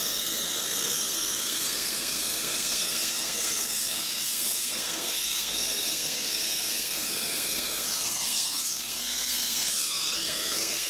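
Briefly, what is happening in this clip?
Gas torch flame hissing steadily as it heats a steel rod clamped in a vise to cherry red for bending.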